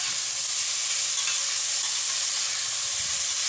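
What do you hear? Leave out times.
Tofu and vegetables sizzling as they stir-fry in oil in a pan, with a spatula scraping and knocking against the pan now and then as it is stirred.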